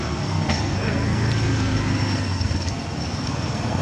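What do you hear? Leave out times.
Road traffic: motorbikes and cars passing, their engines swelling and fading, over a steady high thin whine.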